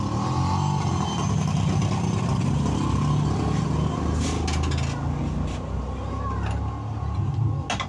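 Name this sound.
vehicle engine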